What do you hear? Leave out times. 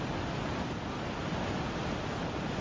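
Waterfall rushing steadily: white water pouring down through a rocky gorge.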